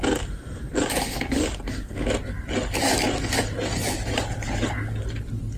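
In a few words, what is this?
chewing crisps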